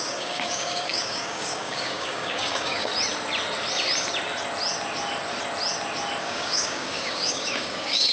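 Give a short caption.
Many birds chirping and calling, with an insect's steady high-pitched whine that breaks into short trills now and then.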